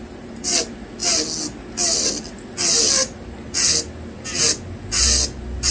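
Electric nail drill bit grinding a Polygel nail into a point in short strokes, a hiss with each pass, about eight times. A low hum comes in near the end.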